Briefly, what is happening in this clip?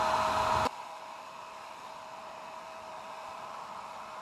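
Handheld hair dryer running steadily with a steady hum.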